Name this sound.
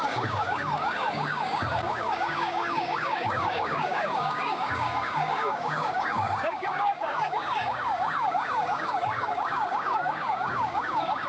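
siren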